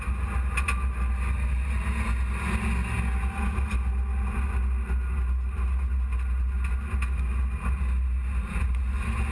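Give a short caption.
Dirt-track hobby race truck running on the track, heard from inside its cab: a loud, steady engine drone with a heavy low rumble.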